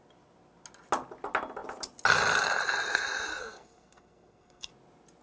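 A man swallowing a cup of strong liquor in a few quick gulps, then letting out a loud raspy exhale from the throat for about a second and a half, the 'khaa' that follows a harsh drink.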